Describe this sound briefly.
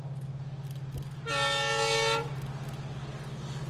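WDP4D diesel-electric locomotive's 16-cylinder two-stroke engine drones steadily as it hauls a passenger train.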